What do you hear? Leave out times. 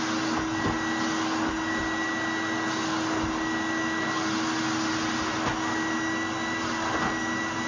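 1991 Numatic Henry HVR200 cylinder vacuum cleaner running steadily, a constant motor hum with a fainter high whine over the rush of air, as its floor tool is pushed over carpet.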